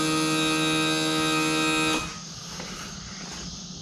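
Outboard motor's electric power trim-and-tilt motor whining steadily as it tilts the motor up, then cutting off suddenly about two seconds in.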